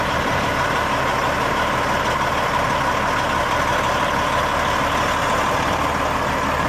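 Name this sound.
truck engine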